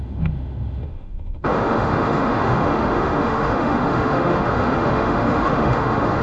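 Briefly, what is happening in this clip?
Steady road and wind noise of a car driving at highway speed, recorded by a dashcam inside the car.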